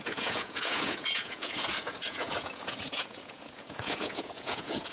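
Jealous Devil hardwood lump charcoal being poured from its bag into a Weber kettle grill: large chunks tumbling and clinking against each other and the grill's steel in an irregular clatter. The clatter is busiest at first, thins out in the middle, and picks up again about four seconds in.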